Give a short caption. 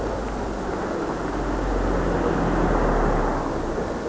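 Loud, steady wind rush on the microphone of a moving camera, with a low rumble underneath.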